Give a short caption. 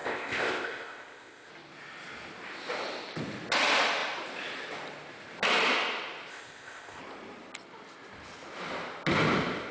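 Karate kata being performed: the gi snapping with sharp strikes and bare feet landing on a wooden floor.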